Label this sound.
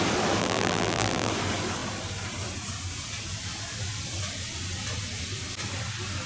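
stream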